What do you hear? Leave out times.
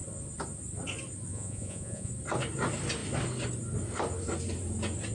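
Kitchen knife knocking on a small cutting board as vegetables are cut into small pieces.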